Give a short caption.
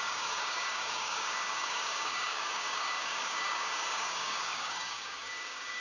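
Handheld hot-air dryer running steadily with a thin high whine, drying freshly applied chalk paste.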